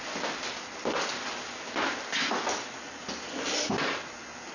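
A run of knocks and clunks, a second or so apart, with a louder cluster near the end: metal parts and tools being handled and set down on a wooden workbench.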